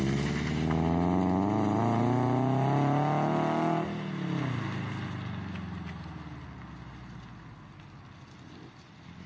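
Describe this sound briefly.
Subaru BRZ's 2.0-litre flat-four running through a 3-inch single-exit catback exhaust, accelerating hard several times: the engine note rises in pitch through each gear and drops back at the shifts. It swells as the car passes and fades as it pulls away.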